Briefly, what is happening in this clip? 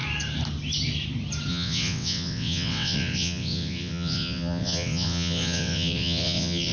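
Many small birds chirping, short quick calls overlapping throughout, over a steady low hum.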